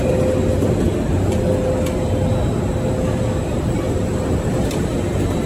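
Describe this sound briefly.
Dough production machinery (vacuum dough mixer, conveyor and dough sheeting machine) running: a loud, steady mechanical drone with a low hum and a faint tone that comes and goes, and a few faint ticks.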